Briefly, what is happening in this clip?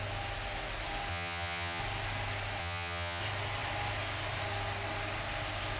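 Fire trucks' engines idling: a steady, even rumble with a constant hum.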